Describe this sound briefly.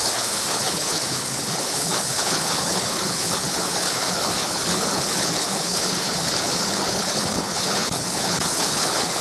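Torrential thunderstorm rain with storm gusts: a steady, loud rush of heavy rain.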